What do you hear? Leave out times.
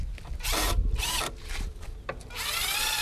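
A cordless drill runs in short bursts.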